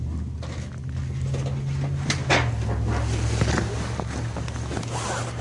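Rustling and crinkling of a plastic-wrapped package of dog chews being handled, with two sharper crackles about two seconds in, over a steady low hum.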